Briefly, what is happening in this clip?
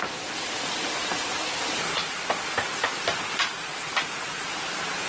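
Steady rushing of flowing water.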